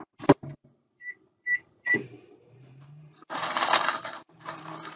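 A microwave oven door clacks shut and three keypad beeps sound, then the microwave starts running with a low hum. About three and a half seconds in, a plastic zip-top bag of crushed graham crackers crinkles loudly as it is handled.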